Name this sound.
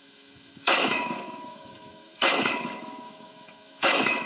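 pistol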